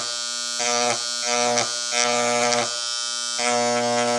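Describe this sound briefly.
Craftsman electric engraver (7,200 strokes per minute) buzzing steadily as its carbide tip is worked across soft aluminum to write letters. The buzz swells and drops back in short stretches, stroke by stroke.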